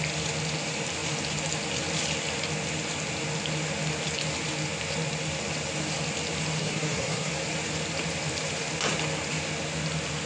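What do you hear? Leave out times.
Rice noodles with sardines in sauce bubbling steadily in an aluminium pan on a gas stove, being stirred with a wooden spatula, as the liquid cooks down.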